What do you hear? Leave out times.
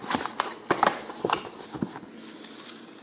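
Plastic shrink wrap crinkling and tearing as it is peeled off a cardboard trading-card box, with rustling and scraping as the cardboard lid is opened and folded back.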